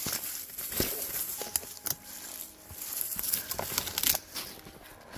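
Hurried footsteps crunching and rustling through dry fallen leaves and brushing past twigs and branches, an irregular run of crackles and snaps.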